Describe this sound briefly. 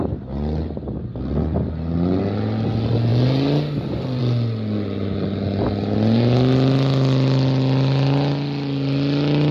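Land Rover Discovery TD5's five-cylinder turbodiesel engine revving repeatedly under load as the vehicle drives through muddy ruts, its pitch rising and falling with each push of the throttle.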